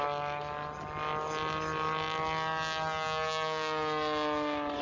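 Propeller engine of an aerobatic plane droning overhead as it loops. Its pitch rises slightly and then falls over the last couple of seconds.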